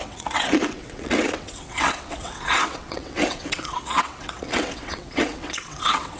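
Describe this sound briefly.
A person repeatedly biting and crunching through flavoured ice, with chewing between bites.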